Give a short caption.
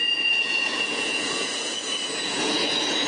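Empty intermodal spine cars and flatcars of a freight train rolling past on steel wheels: a steady rumble and rattle of wheels on rail, with high-pitched wheel squeal coming and going.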